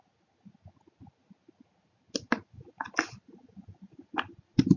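Computer mouse clicking: a quick pair about two and a half seconds in, a short clatter of clicks just after, then single clicks and a loud double click near the end.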